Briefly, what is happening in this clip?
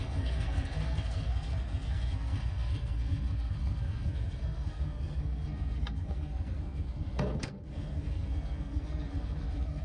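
1981 Jeep CJ7 engine idling steadily.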